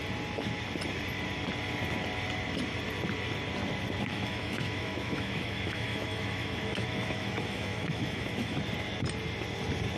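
Footsteps on a temporary walkway of rubber ground-protection mats: scattered light taps and clicks, roughly one a second, over a steady low hum.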